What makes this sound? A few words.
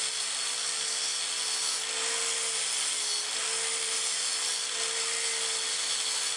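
angle grinder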